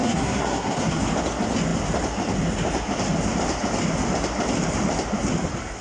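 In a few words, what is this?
train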